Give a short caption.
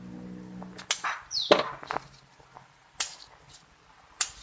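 Scissors snipping the stalks of chilli peppers off the bush: a string of sharp, irregular snips and clicks.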